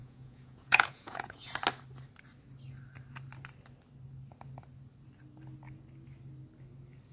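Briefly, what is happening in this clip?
Hands handling small objects up close.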